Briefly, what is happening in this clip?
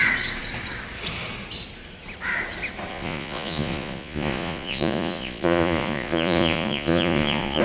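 Birds chirping.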